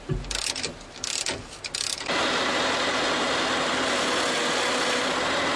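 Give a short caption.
A ratchet wrench clicks in about six short strokes, tightening a hydrostatic pump line fitting.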